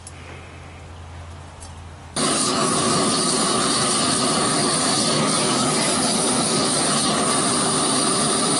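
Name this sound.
forging hammer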